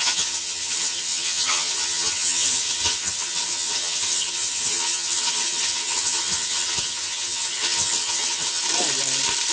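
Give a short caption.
Garlic, onion and ginger sizzling in olive oil in a stainless steel pot, with a utensil scraping and tapping against the pot as it stirs.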